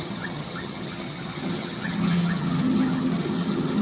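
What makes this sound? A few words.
motor hum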